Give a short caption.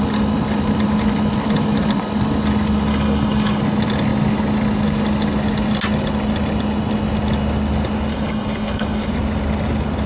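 Mercedes 350GD's 3.5-litre turbodiesel inline-six idling steadily with an even ticking clatter and a constant low hum. Three sharp clicks cut through it.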